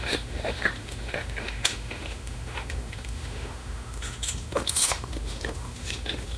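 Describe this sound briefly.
Metal fork and spoon clinking and scraping against ceramic plates at irregular moments, with eating sounds, over the steady low hum of an air conditioner.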